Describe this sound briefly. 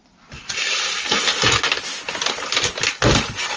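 Plastic packaging bags and bubble wrap rustling and crinkling as model-plane parts are handled in a cardboard box.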